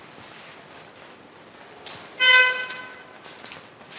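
A single horn-like toot about two and a half seconds in: one steady note that is loud for half a second and then fades over about a second.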